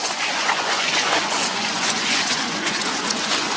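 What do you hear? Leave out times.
Dry fallen leaves crunching and rustling underfoot in irregular surges.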